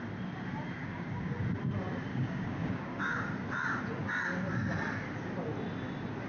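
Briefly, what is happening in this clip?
Crows cawing in several short runs of harsh, repeated calls through the whole stretch, over a steady low background rumble.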